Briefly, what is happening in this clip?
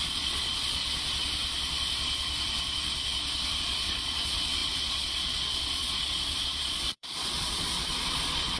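Band sawmill running steadily.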